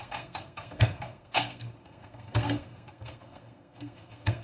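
Small metal bolts, nuts and springs clicking and tapping as they are handled and fitted at a corner of a 3D printer heatbed: a string of irregular sharp clicks, the loudest about one and two seconds in.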